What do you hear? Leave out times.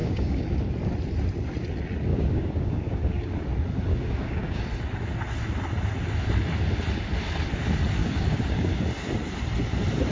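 Wind buffeting the microphone over choppy water, with the 2001 Pursuit 2860 boat running at planing speed as it comes closer and passes. The wind rumble is the loudest part throughout.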